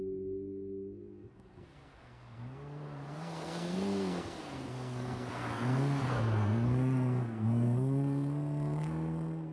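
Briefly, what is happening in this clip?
Rally car engine revving hard on a snow stage, its pitch climbing and dropping repeatedly with gear changes and throttle lifts.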